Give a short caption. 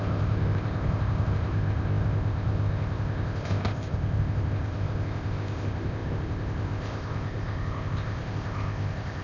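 Case IH tractor's diesel engine running steadily while the front-loader grapple pushes into brush and limbs.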